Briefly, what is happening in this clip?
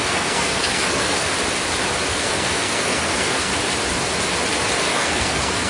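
Heavy rain pouring steadily onto leaves and a wet concrete yard.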